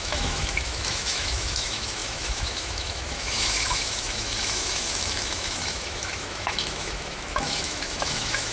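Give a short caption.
Pot of rice cooking over an open fire.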